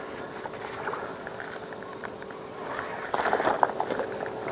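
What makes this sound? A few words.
water splashing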